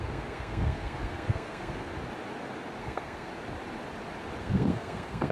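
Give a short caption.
Wind buffeting the microphone outdoors.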